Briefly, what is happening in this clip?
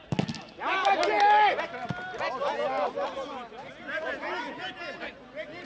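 Footballers shouting to each other on the pitch.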